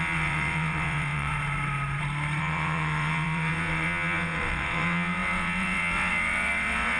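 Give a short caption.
Onboard sportbike inline-four engine at speed on track.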